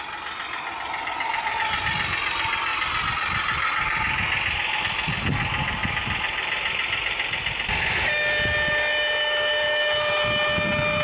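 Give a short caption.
A G-scale Goose model's onboard sound module plays a running diesel engine through its small speaker.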